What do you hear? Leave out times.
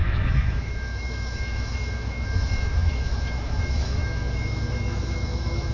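Approaching freight train heard before it comes into view.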